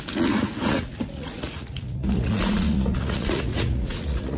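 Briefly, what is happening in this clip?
Plastic bubble-wrap shipping pouch crinkling and rustling as it is cut open with scissors and pulled about.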